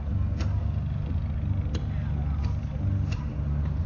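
A large diesel engine idling with a steady low rumble, with a few light footsteps or knocks on a wooden deck.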